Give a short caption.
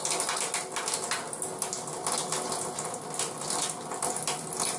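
Tap water running steadily and splashing into a plastic dog-bathing tub during a dog's bath.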